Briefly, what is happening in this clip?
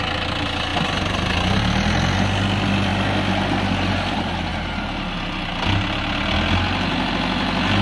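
Mahindra Novo 655 DI 4x4 tractor's diesel engine running as the tractor drives through a flooded, muddy paddy field.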